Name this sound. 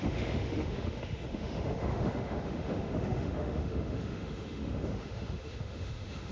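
jet airliner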